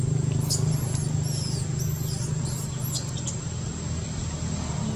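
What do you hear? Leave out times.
Forest ambience: a steady high-pitched insect drone.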